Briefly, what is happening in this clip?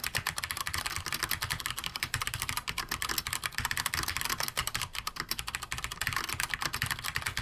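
Continuous typing on a Compaq G80-1838HPU, a Cherry G80-1800 keyboard with vintage PCB-mounted Cherry MX Brown tactile switches and Cherry doubleshot keycaps.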